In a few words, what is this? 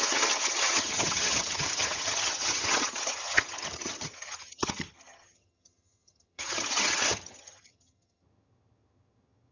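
plastic wrap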